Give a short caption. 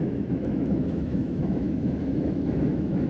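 Madrid Metro Line 9 train running, heard from inside the car as it pulls out and gathers speed.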